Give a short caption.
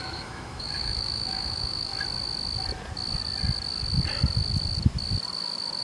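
High-pitched animal trill in long stretches broken by short pauses, over a low rumble with a few soft thumps.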